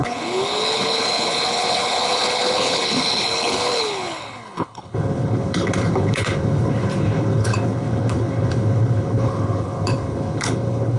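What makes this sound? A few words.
hand mixer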